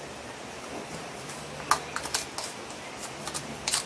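Light clicks and taps of a spoon against a metal spice container or bowl while spices are being spooned out. A few quick clicks come about two seconds in and a couple more near the end, over a faint low hum.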